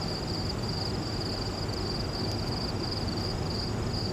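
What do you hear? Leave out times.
Crickets chirping steadily in an even, fast pulse, over a low rumble, with a few faint crackles from a small wood fire.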